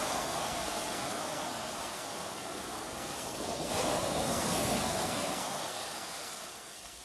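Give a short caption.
Sea waves breaking and washing up a sandy beach.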